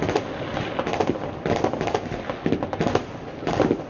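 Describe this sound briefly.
Fireworks going off in many places across a city at once: a dense, unbroken barrage of overlapping bangs and crackles, with rapid strings of reports.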